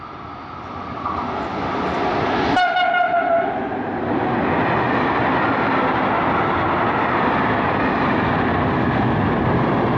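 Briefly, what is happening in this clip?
Freight train running through a station.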